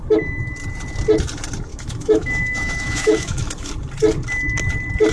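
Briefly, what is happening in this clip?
Tata Altroz key-not-found warning chime.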